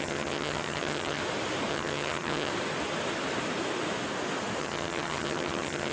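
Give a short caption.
Mountain creek rushing over rocks: a steady, even white-water noise that does not change.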